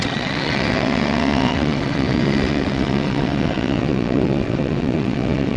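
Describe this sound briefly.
Adventure motorcycle riding along a gravel road: the engine running under a steady rush of wind noise.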